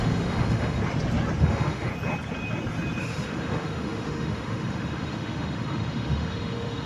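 Car driving, heard from inside the cabin: low, steady engine and road noise. A short high beep comes near the end.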